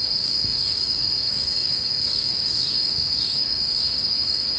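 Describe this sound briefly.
Insects droning steadily in a continuous high-pitched whine.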